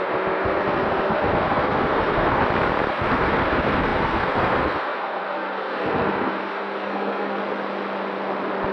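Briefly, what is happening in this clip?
Model airplane's propeller and motor running in flight, heard from an onboard camera with heavy wind rushing and crackling over the microphone and a steady hum underneath.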